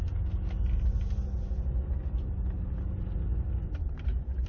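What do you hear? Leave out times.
1985 Chevrolet Corvette C4's 5.7-litre tuned-port-injected V8 running as the car pulls away and drives, heard from inside the cabin as a steady low rumble. The engine note rises a few times as the car accelerates through the automatic transmission's gears.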